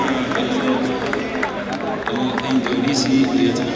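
Stadium ambience of many indistinct voices talking at once, with a few short sharp clicks scattered through it.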